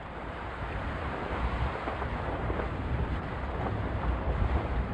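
Wind buffeting the microphone on a sailing yacht under way at sea: a steady rushing rumble that swells and dips, with a stronger gust near the end.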